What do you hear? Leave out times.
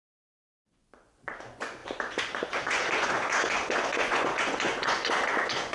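Small audience applauding.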